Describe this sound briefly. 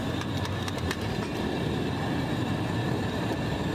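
Potato chips deep-frying in a big pan of hot oil: dense, steady sizzling and crackling. A steady high-pitched whine sounds along with it.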